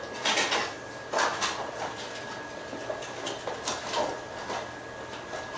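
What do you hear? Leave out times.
Craft tools and card being handled on a work mat.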